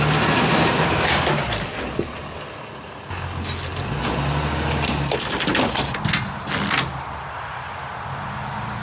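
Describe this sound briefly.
Pickup tow truck's engine running, its low hum rising and falling in steps, with recurring bursts of noise and scattered sharp clicks and knocks.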